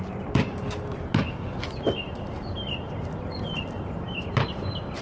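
Three sharp thumps, two close together in the first second and a half and one near the end, over a small bird chirping over and over.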